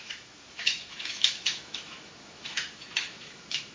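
Plastic parts of an NBK-01 Scraper transforming robot toy being rotated and snapped closed by hand: a scatter of light clicks and rattles, about eight or nine in all.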